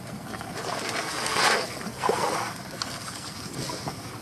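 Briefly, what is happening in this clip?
Pond water sloshing and splashing as a man wades chest-deep and works among the weeds.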